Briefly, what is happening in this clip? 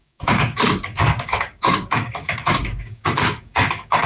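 Fast touch-typing on a cheap basic keyboard with small, closely spaced keys, at about 59 words per minute.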